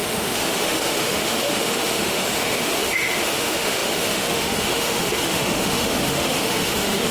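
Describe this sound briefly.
Heavy tropical rain falling steadily on a shop awning and the street, a dense, even hiss.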